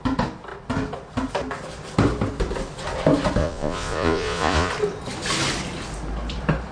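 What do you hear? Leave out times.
Washing up at a stainless-steel kitchen sink: dishes, utensils and a glass blender jar clink and clatter against each other and the sink in many sharp knocks, with water splashing now and then.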